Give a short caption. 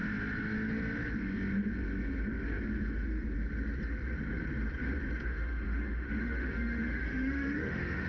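Grand National stock car's engine heard from inside the cockpit at racing speed.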